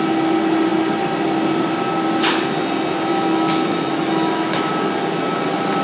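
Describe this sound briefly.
Steady hum of electrical equipment, a few even tones over a hiss.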